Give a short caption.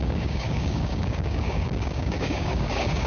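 Train running at speed, heard from inside a carriage: a steady rumble and rattle of wheels on the rails.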